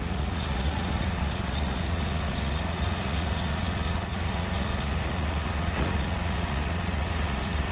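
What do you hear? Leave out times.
Haulotte H21TX boom lift's diesel engine running steadily with a deep, low hum.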